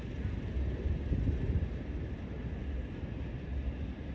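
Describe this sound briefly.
Class 37 diesel locomotives running as the train draws away: a steady low rumble with a faint, steady high whistle over it.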